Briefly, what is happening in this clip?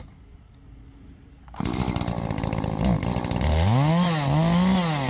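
Gasoline chainsaw.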